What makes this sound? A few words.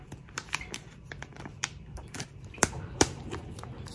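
plastic sachet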